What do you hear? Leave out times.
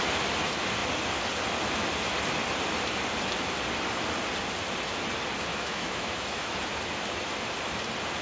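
Heavy rain falling on a paved lane and tree leaves.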